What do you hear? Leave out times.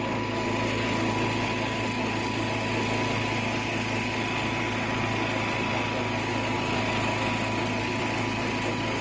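Engine of an old John Deere riding lawn tractor running steadily while driving along, a constant drone with a steady high whine over it.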